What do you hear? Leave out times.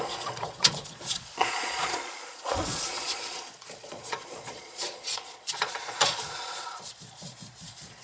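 Irregular metal scraping, rubbing and clicks as a chrome under-sink angle-stop shutoff valve is worked on by hand, its stem being turned and handled during repair.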